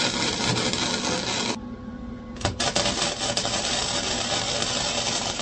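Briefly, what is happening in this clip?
Gasless flux-core MIG welder arc crackling as it welds a steel window frame.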